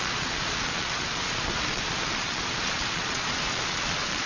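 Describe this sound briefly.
Steady rain hissing.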